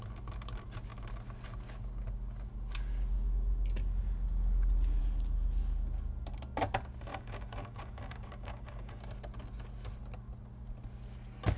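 Small clicks and taps of hands working on an opened laptop's plastic case, with a low rumble that swells for a few seconds in the middle.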